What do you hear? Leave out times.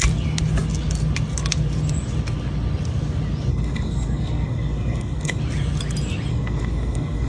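Scattered sharp snips and clicks, about eight over the stretch, as hand cutters clip the plug heads and brass prongs off the power cords. A steady low hum of the surroundings runs underneath.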